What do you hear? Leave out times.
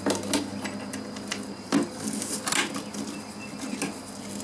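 Irregular clicks and knocks of a screwdriver, copper wires and a duplex receptacle against a plastic electrical box as the wires are pushed in and the receptacle is screwed into place, over a steady low hum.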